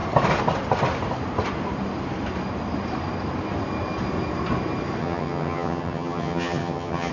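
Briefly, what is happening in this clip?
Red San Diego Trolley light rail trains passing through a track junction, their wheels knocking rhythmically over the rail joints and crossing frogs.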